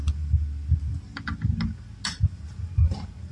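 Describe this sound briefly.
Scattered clicks and light knocks as fingers handle the open PC power supply's metal case, parts and cables.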